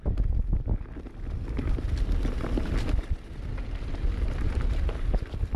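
Wind buffeting the microphone of a chest-mounted action camera on a mountain bike riding fast downhill on a dirt trail, over the rush of tyres on dirt and leaves, with many sharp knocks and rattles from the bike over rough ground.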